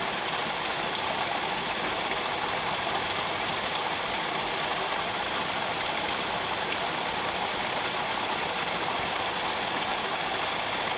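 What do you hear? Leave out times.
Water flowing steadily, a constant rushing noise with no breaks.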